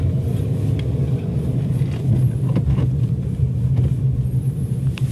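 A vehicle engine running steadily, a low rumble, with a single knock about two seconds in.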